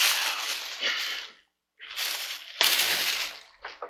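Thin plastic packaging bag rustling and crinkling as it is cut open and pulled off a chair part, in several separate handlings. The sound stops completely for a moment a little before halfway.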